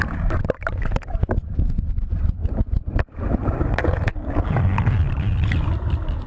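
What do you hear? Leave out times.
Underwater sound picked up through a waterproof action camera's housing: a muffled low rumble of moving water and bubbles, with many sharp crackles and knocks from water and handling against the case.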